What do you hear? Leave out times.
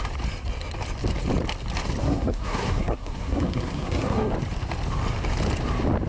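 Mountain bike ridden fast downhill on a dirt trail: tyres running over loose dirt and the bike rattling with many sharp knocks over rough ground, under heavy wind rumble on the microphone.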